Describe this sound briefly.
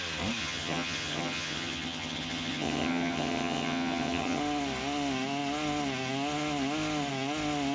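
Stihl 088 chainsaw's two-stroke engine driving a propeller in a water tank.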